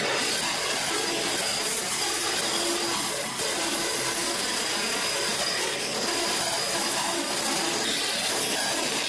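Bandsaw running and ripping lengthwise through a bark-covered log: a steady noise of the blade cutting wood over the hum of the machine.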